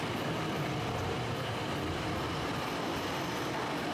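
Steady, loud din of arcade machines.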